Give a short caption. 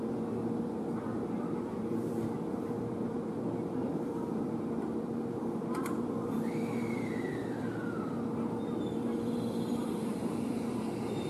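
JR West 223 series electric train standing at an underground platform with a steady hum.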